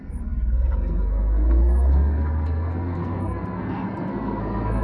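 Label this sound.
car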